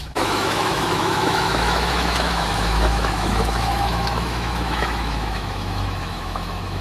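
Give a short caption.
Jeep Gladiator's engine running at low speed close by.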